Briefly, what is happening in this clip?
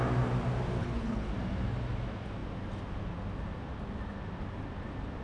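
Street traffic.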